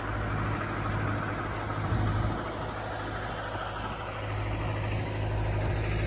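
A boat engine idling, a steady low hum.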